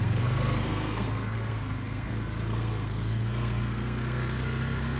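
Yamaha ATV engine running steadily under throttle as the quad pulls out of floodwater. Water splashes and churns around the wheels for the first couple of seconds.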